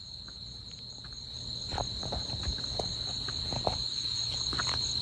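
Steady high-pitched chirring of crickets, with a few soft knocks from about two seconds in.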